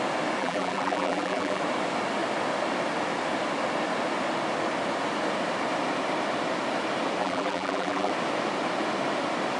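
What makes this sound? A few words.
river rapids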